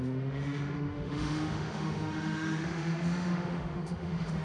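Car engine and exhaust running at steady revs, a continuous droning note with a rise in pitch about a second in.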